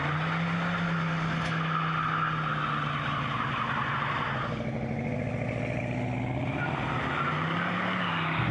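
Full-size Chevrolet pickup doing a burnout: the engine is held at steady high revs while the rear tyres spin and squeal on the tarmac. The tyre squeal dies away about four and a half seconds in, and the revs rise briefly near the end.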